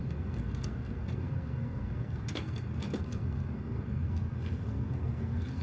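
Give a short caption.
Bicycle chain clinking and rattling as it is handled and pressed into place along a wooden strip on a tile floor.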